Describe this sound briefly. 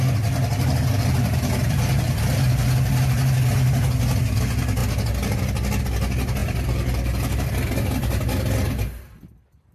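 1979 Chevrolet Camaro's cammed V8 running steadily with the air cleaner off, open carburettor intake and a rowdy exhaust.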